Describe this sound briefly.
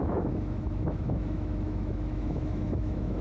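Boat engine running steadily underway, a constant low hum, with wind buffeting the microphone.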